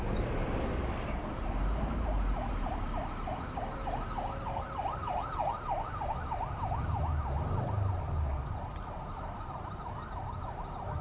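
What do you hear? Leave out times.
Emergency vehicle siren in fast yelp mode.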